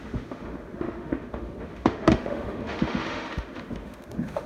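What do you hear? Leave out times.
Fireworks going off.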